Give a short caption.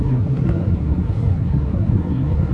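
Jet airliner cabin noise in flight: a steady, unbroken rumble of engines and airflow, with a constant hum on top.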